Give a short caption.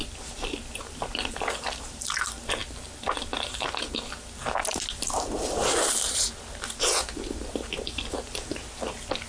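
Close-miked mouth sounds of a person biting and chewing soft cream-filled pastries: a steady run of small wet clicks and smacks.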